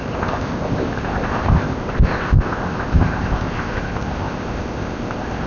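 Three dull low thumps a little over one and a half seconds in, from the shoulder- or chest-mounted camera being jostled as it is moved, over a faint steady background of lake water lapping at the shore and light wind.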